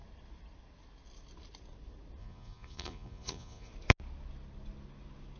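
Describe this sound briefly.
Low wind rumble over the microphone, with a few faint brief clicks.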